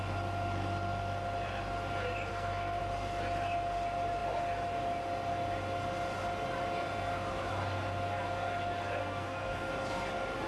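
Engine of a Disney Friendship water taxi running steadily: a constant low drone with a steady whine over it.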